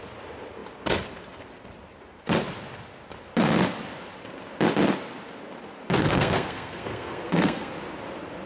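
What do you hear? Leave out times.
Aerial firework shells bursting overhead one after another.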